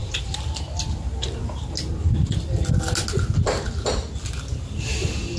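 Eating at a table: scattered light clicks and taps of chopsticks and dishes, with chewing of crisp roast duck and bone.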